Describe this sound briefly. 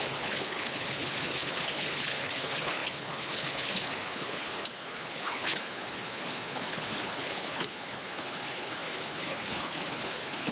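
Steady rushing of water.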